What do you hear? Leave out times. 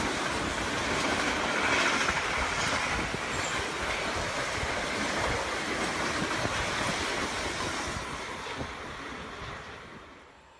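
A train passing close by on the rails.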